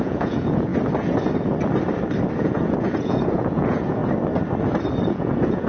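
Pakistan Railways express passenger train running at speed, heard from the open door of a moving coach: a steady rumble of wheels on the track with a scattered clatter of clicks.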